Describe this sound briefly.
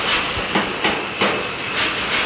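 Forge-shop machinery noise.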